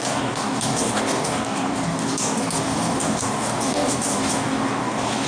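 Light scratching and small ticks of a pick prying paper masking plugs out of the holes in a painted metal base, with gloved fingers handling the base and the bits of paper; one sharper tick about three and a half seconds in.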